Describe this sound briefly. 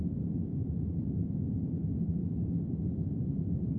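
Steady, deep rumble of a jet airliner's engines and rushing airflow, heard from inside the cabin during the climb after takeoff.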